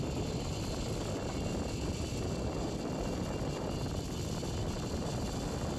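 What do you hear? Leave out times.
Zipline trolley pulleys whirring along the steel cable during a fast ride, mixed with a steady rush of wind over the microphone. The sound holds loud and even throughout, with a faint high whine on top.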